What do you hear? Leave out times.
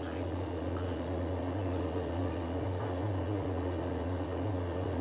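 A man drinking beer from a pint glass: quiet swallowing.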